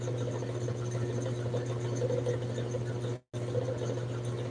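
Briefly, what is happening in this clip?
Steady low mechanical hum.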